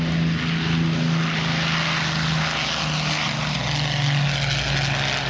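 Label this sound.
aircraft engine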